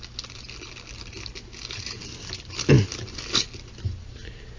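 Thin clear plastic bag crinkling faintly in short scattered rustles as a small battery charger is worked out of it.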